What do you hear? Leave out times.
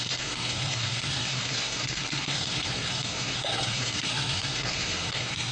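Diced boiled potatoes frying in a pan while being browned.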